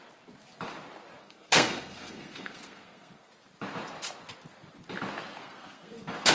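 Rifle shots on a firing range: two loud reports about five seconds apart, the second the loudest, each with a short ringing tail, with fainter reports in between.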